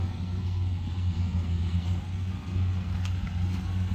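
Engine of a small rice-hauling vehicle loaded with grain sacks, running with a steady low hum as it drives away.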